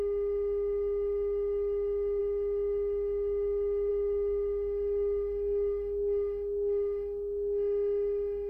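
Steady radio feedback tone from the boombox and microphone, held at one mid pitch with faint overtones. Its level begins to waver about five seconds in.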